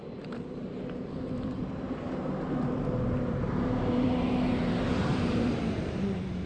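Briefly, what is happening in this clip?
A flatbed tow truck drives past.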